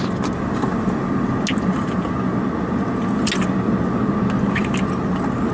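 A person chewing a mouthful of food close to the microphone, with a couple of short sharp clicks, one under two seconds in and one about three and a half seconds in, over a steady low hum.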